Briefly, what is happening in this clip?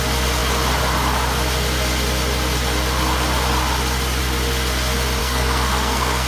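Diesel engine of a trailer-mounted road-coring rig running steadily while its hydraulic motor turns a 300 mm core barrel cutting into the road surface.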